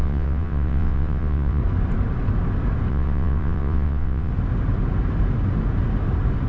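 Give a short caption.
A car driving on a road: a steady low rumble of engine and tyre noise.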